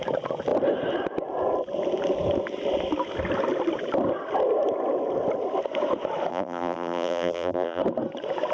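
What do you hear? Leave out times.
Underwater sea noise, a steady rushing and gurgling of shallow water, heard through the sealed body of a submerged waterproof compact camera.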